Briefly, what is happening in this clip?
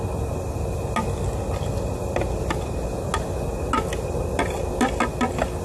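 Campfire cooking.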